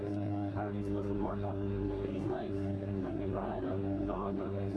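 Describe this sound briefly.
Chinese dirt bike's engine running steadily under way as it is ridden along a road.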